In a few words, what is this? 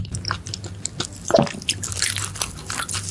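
chewing food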